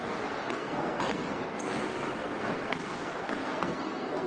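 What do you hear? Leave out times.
Basketball bouncing on a hard gym floor during play: irregular sharp thuds over a continuous noisy hall background.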